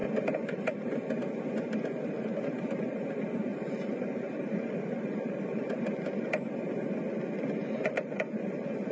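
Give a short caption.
Steady rumble of a jet airliner's engines and rushing air heard from inside the cabin on final approach, with faint scattered clicks.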